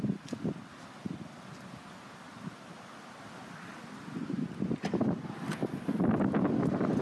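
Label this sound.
wind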